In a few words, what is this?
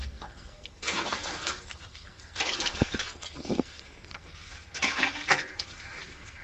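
milk squirting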